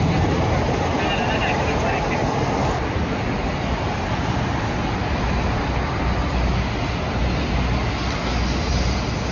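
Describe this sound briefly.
City street ambience: a steady low rumble of road traffic with general street noise, ending in a short louder burst.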